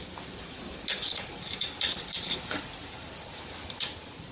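Light metallic clicks and taps of a tool on the steel hub adapter plate of a ProCut on-car brake lathe as its runout adjustment screws are backed off: a quick irregular run of clicks, then one more near the end.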